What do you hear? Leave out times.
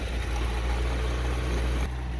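Carbureted Toyota 22R four-cylinder engine idling low, held where it is almost dying, while it is checked for a vacuum leak.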